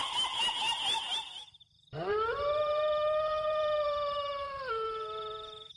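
A shrill, rapidly repeated giggling cackle, the kuntilanak ghost laugh, stops about one and a half seconds in. After a brief silence comes a long howl that rises, holds one note for about two and a half seconds, drops to a lower note, and ends with two short rising calls.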